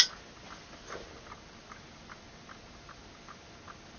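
Solar dancing pumpkin toy ticking faintly and evenly, about two and a half ticks a second, as its rocking body hits the limits of its swing: the toy is running at full stroke. One louder, sharper click comes just after the start.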